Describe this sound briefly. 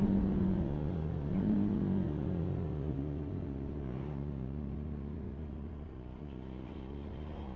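KTM 1290 Super Adventure R's 1301 cc V-twin pulling hard through the gears, its pitch climbing and dropping sharply at each quickshifted upshift.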